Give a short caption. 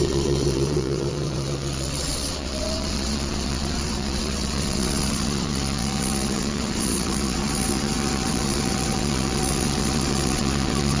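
Ford 6.7 L Power Stroke V8 turbodiesel cold-starting after sitting overnight without the block heater plugged in.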